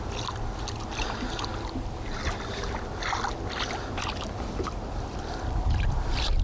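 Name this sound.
water lapping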